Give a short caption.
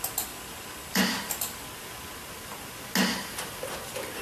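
Metronome count-in clicks from a play-along backing track.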